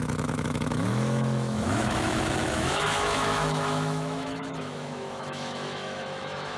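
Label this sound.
drag race car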